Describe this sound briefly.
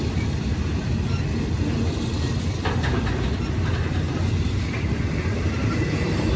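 Intermodal freight train's cars rolling past at close range: a loud, steady rumble of steel wheels on rail.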